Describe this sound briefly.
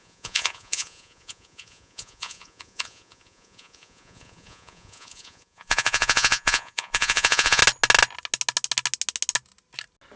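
Plastic case of a wall-wart power adapter creaking and clicking as it is squeezed and flexed by hand to break open its seam, which holds.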